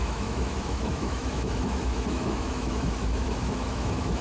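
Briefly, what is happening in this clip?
Ride noise inside the passenger cabin of a 2023 Siemens LRV4 light rail car travelling along the track.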